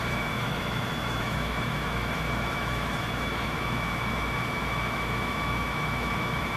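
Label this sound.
electrical hum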